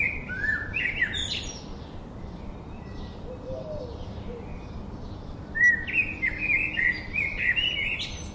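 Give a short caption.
Small songbird singing.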